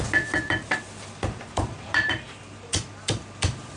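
A heavy Chinese cleaver chopping cooked poultry through bone onto a thick round wooden chopping block. It lands about a dozen sharp, irregular strokes, some grouped in quick runs, and several leave a short metallic ring from the blade.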